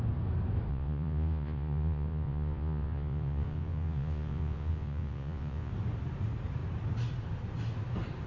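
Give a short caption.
Passenger train running slowly into a station, its wheels rumbling and clattering on the rails, heard from an open coach doorway.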